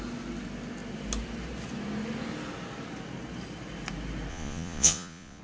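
A small tool prying at the plastic housing of a compact fluorescent bulb: a low handling rumble with a few light clicks, and one sharp plastic click a little after four and a half seconds in.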